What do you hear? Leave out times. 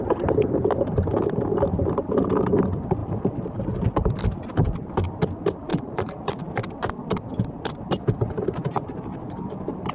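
Loose fill being packed under a culvert pipe with an axe and by stomping.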